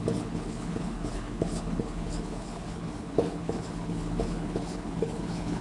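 Marker pen writing on a whiteboard: a string of light, irregular taps and scratches from the tip as words are written.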